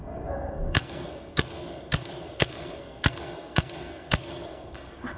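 Paintball marker firing a string of single shots, about seven sharp cracks roughly two a second, starting about half a second in.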